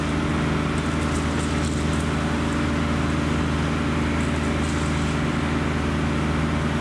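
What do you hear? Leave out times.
Crane engine running steadily at a constant speed, an even low drone with no let-up.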